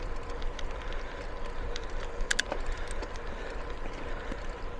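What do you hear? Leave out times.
Wind buffeting the microphone of a camera riding on a moving bicycle, a gusting low rumble over the steady noise of tyres rolling on the path, with a faint steady hum beneath.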